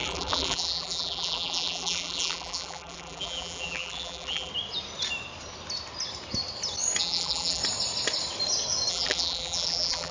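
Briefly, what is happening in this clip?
Songbirds chirping and trilling in woodland, many short calls overlapping.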